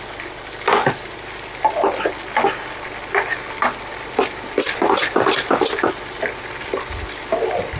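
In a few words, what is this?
spatula stirring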